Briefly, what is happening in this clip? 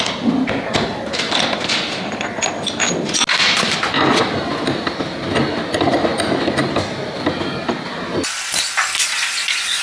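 Scattered light metallic clicks and clinks as a small steel part is handled and set into a bench vise.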